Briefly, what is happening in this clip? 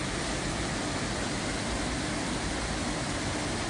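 Muddy floodwater of a river in spate rushing over rocks and spilling over a wall: a loud, steady, unbroken rush of water.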